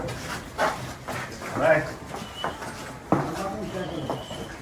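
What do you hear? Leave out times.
Indistinct voices talking in the background.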